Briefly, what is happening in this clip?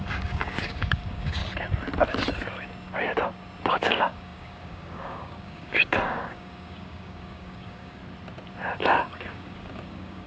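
Hushed, whispered voices in short bursts, over a faint steady low hum.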